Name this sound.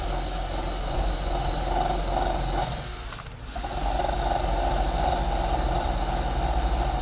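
power tool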